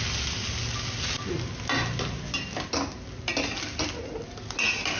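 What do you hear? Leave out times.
Rice and vegetables stir-frying in a stainless steel kadai.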